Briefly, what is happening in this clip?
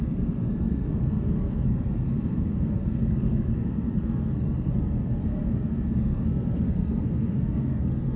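Steady low rumble inside the cabin of an Airbus A350 taxiing, its Rolls-Royce Trent XWB engines running at low taxi power.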